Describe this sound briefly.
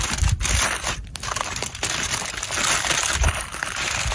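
Heavy-duty aluminum foil crinkling as it is folded up around a fish to close a foil packet, an irregular rustle with small crackles.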